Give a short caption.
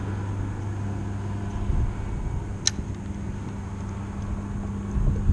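A steady engine hum.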